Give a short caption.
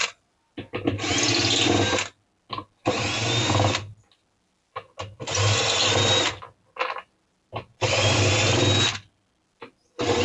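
Cordless drill-driver with a 10 mm socket unscrewing the bolts that hold a washing machine's basket to its hub.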